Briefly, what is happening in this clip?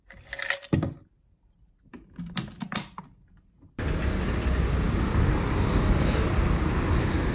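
Short bursts of clicking and rattling from a vitamin bottle being handled and its tablets shaken.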